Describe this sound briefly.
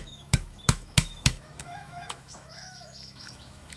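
Birds chirping over and over and chickens clucking now and then.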